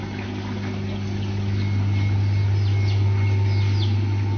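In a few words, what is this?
chicks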